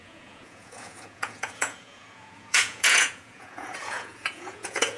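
Metal spoon and tin clinking and clattering against a bowl, a tin lid and the tabletop. A few light clicks, then two loud knocks about 3 s in, then a run of smaller clinks near the end.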